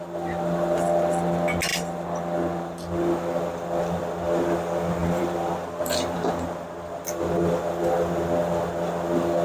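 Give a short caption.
A steady mechanical hum runs throughout, under scattered sharp metallic clicks and taps as a hook tool works the springs and hardware of the rear parking-brake shoes.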